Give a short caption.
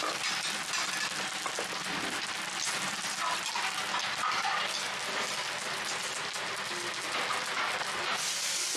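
Wagyu beef and oil sizzling on a steel teppanyaki griddle.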